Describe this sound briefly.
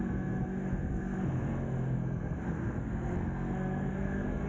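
Yamaha YZF-R3's 321 cc parallel-twin engine under way.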